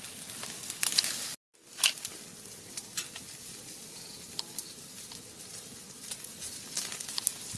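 Open wood fire crackling, with scattered sharp pops and snaps over a steady hiss.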